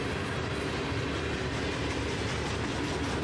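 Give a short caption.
Loaded rock-ballast hopper cars of a freight train rolling past: a loud, steady rumble of steel wheels on rail with a running clickety-clack as the wheels cross the rail joints.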